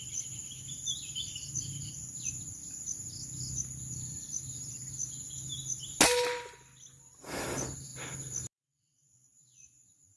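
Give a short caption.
Forest background of birds chirping and insects trilling.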